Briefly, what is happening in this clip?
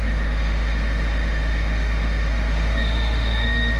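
Large John Deere tractor's six-cylinder diesel engine running steadily while the tractor drives, heard up close from the hood.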